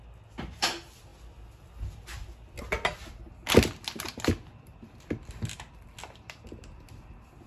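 Kitchen handling noises: a string of sharp clicks and knocks, the loudest about three and a half seconds in, while a glass electric kettle is taken up.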